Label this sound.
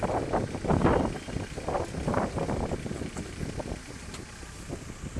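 wind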